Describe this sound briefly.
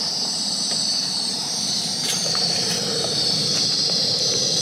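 Crickets chirping steadily in a high, continuous trill, over a low steady rush and a few light taps of a wooden spoon against an aluminium pot as barley grits are stirred into boiling water.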